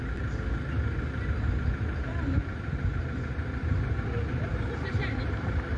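Steady low rumble of outdoor background noise, with faint voices in the background.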